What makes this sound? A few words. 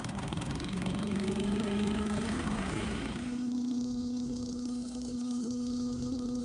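leaf blower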